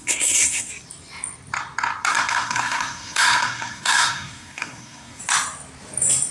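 A baby's hands and metal wrist bangles tapping and slapping on a marble floor: a scatter of sharp clicks and knocks with short scuffs between them, the loudest two about three and four seconds in.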